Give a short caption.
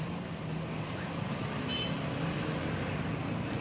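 Road traffic: vehicle engines running.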